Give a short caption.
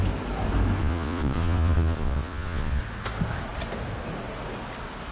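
Street traffic, with cars passing close by, under a low wind rumble on the microphone.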